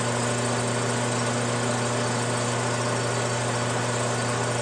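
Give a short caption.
Metal lathe running steadily under power feed with a constant motor hum while a cutting tool takes a light facing cut across a 50cc two-stroke four-wheeler cylinder head. The cut trues the head's warped, dished gasket face flat so that it seals and holds compression.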